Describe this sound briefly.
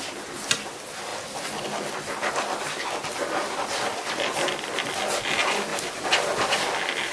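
Dalmatian puppies nursing from their mother: a dense, irregular mix of suckling and smacking noises.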